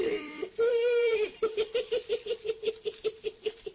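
A man's high-pitched laughter: a long held note about a second in, then a quick run of short even laughs, about six a second, slowly fading.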